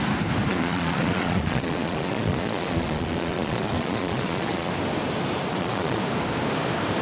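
Steady rush of ocean surf with wind buffeting the microphone.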